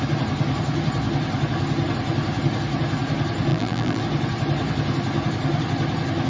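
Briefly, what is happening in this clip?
Whirlpool top-loading washing machine running steadily with a low, even motor hum and no breaks.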